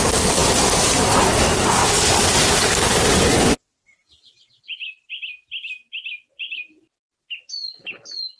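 A loud, even noise that cuts off abruptly about three and a half seconds in. After a second of silence a small songbird chirps: a run of short chirps about two or three a second, then a few higher whistled notes near the end.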